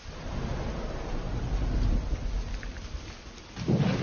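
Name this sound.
thunderstorm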